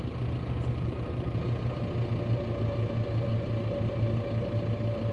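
John Deere 6430 diesel tractor running under load as its front loader raises a hung deer to pull the hide off. A steady engine drone strengthens just after the start, and a steady higher whine joins about one and a half seconds in.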